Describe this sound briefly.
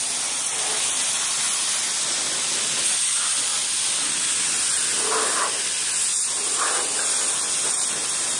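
Pressure washer spraying a hard jet of water against an RC car's chassis.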